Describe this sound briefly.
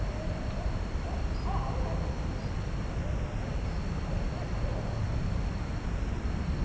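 Night ambience picked up by a trail camera's microphone: a steady loud low rumble and hiss under a thin, high continuous trill.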